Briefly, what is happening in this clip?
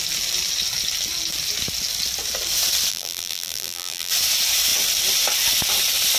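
Sliced onions and chillies sizzling in hot oil in a nonstick wok, stirred with a spatula that scrapes and taps against the pan.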